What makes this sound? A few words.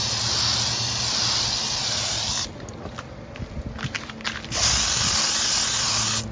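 spray can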